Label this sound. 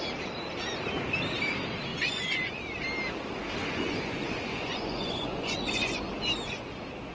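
surf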